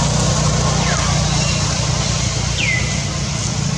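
Steady low motor rumble, like a vehicle running, under a general outdoor hiss, with a couple of short high chirps that fall in pitch, one near the end.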